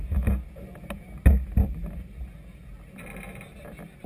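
Strong wind and choppy water buffeting a camera mounted on a floating vessel: an uneven low rumble broken by sudden knocks and thumps, easing off past halfway.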